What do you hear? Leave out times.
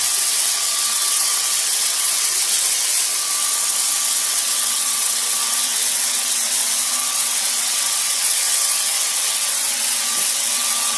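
Electrostatic disinfectant sprayer (nebulizer) running continuously, giving a steady hiss of fine mist with a faint, even whine from its motor underneath.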